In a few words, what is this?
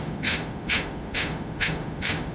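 spice grinder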